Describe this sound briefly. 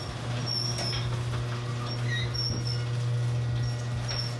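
Steady low hum, with scattered sharp clicks and brief high-pitched chirps over it.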